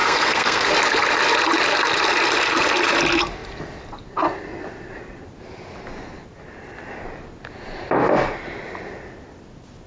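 Kitchen tap running hard into a bowl of salt, filling it with water for a brine, then shut off a little under three and a half seconds in. A click follows about a second later, and a short louder knock near the end.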